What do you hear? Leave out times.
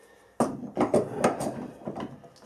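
Heavy steel lathe chucks clanking and scraping as one is lifted off the lathe spindle nose and a small four-jaw chuck is fitted and tightened on, with irregular metal knocks and clunks.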